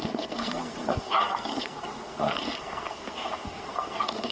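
Swimming-pool water lapping and sloshing as a Siberian husky paddles, with a couple of short knocks about a second in.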